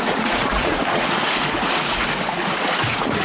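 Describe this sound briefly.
Steady rush of flowing water, with wind buffeting the action camera's microphone.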